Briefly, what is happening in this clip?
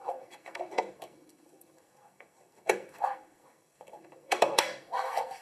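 SATA/SAS data cables being handled and their plastic connectors pushed onto motherboard ports: sharp clicks and rustling in four short spells with quiet gaps between.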